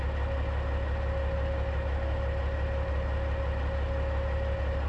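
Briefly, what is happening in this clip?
Caterpillar C15 diesel engine of a Peterbilt 379 semi truck running steadily, a deep even drone with no change in speed.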